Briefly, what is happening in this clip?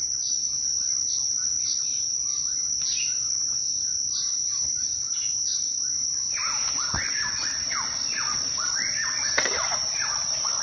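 Steady high-pitched insect drone in a forest.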